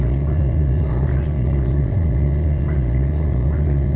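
Aquarium equipment running: a steady low hum with faint water burbling.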